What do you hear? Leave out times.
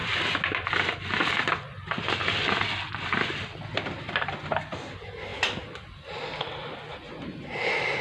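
Textured paint roller worked back and forth over a half-dried cement texture coat on a speaker box.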